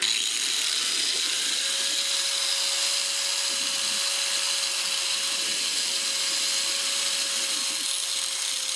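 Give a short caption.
Electric angle grinder running steadily.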